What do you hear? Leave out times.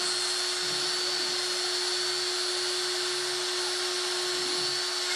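Proxxon milling spindle on a homemade gantry CNC router running with a steady whine as its bit routes into a wooden board.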